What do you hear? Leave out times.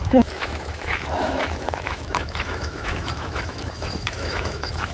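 Footsteps of a person and several small dogs walking on a dirt trail, irregular steps and scuffs.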